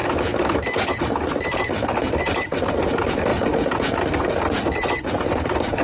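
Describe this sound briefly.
Cricut cutting machine cutting a sheet of gold vinyl: its motors whir as the blade carriage moves back and forth and the mat is fed, with short chirps and brief pauses as it changes direction.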